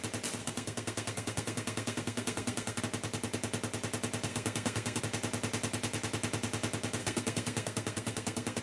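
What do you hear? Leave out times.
Dual 833A vacuum tube Tesla coil firing at full output: its discharge arcs make a loud, steady, harsh buzz of rapid crackling pulses over a low hum.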